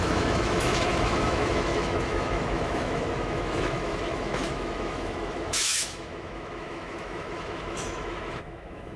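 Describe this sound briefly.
Three EMD GP38-2 diesel locomotives with non-turbocharged 16-cylinder 645 engines rolling slowly past close by, the engines running with a deep, rhythmic beat that fades as the units move away, over the clatter of wheels on rail.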